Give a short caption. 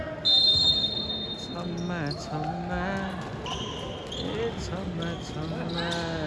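Basketball being dribbled on a hardwood gym court during play, with players and spectators calling out in the hall.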